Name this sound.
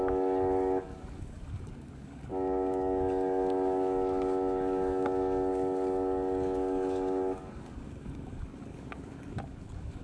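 ship horn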